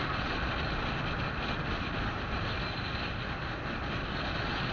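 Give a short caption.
Steady driving noise heard from a camera on a moving vehicle: engine hum under road and wind noise, with no break.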